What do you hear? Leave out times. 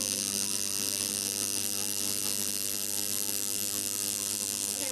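Electric tattoo machine buzzing steadily while it works ink into the skin of a neck, with faint voices in the room.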